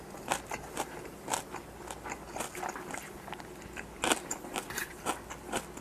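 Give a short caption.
Close-up chewing and wet mouth sounds of someone eating pan-fried Spam with rice and stir-fried kimchi, full of scattered sharp clicks. Chopsticks and a wooden spoon tap and scrape against a wooden bowl.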